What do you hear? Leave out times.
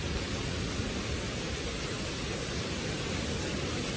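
Storm-force wind and heavy rain making a steady, unbroken rush of noise, with wind buffeting the microphone.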